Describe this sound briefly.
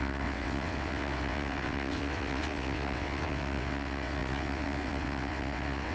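Caterpillar 963 track loader's diesel engine running steadily under load while it pushes over trees and brush, with a few brief knocks.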